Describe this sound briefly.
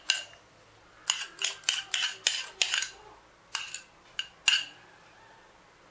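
Metal fork clinking against a small ceramic bowl while scooping out candied fruit cubes, a run of quick, light clinks in several bursts.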